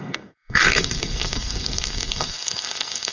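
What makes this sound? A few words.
pen scribbling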